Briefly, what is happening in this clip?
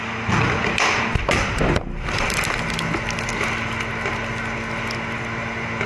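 Battle noise on a tank in combat.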